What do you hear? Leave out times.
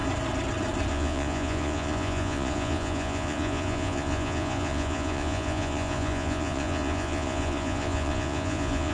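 A steady, unchanging hum with a constant tone and low rumble under an even hiss, machine-like, with no events or changes in it.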